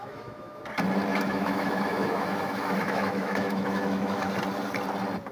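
Pantum laser multifunction printer's drive motor and gear train running through a copy job, a steady mechanical hum with scattered clicks that starts suddenly about a second in and cuts off after about four and a half seconds. The gear noise is the fault being shown, which the owner traces to a gear pressing too hard against the gear beneath it.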